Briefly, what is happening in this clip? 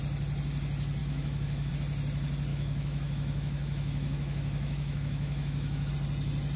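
Industrial diesel engine running steadily, belt-driving a large machine's flywheel pulley.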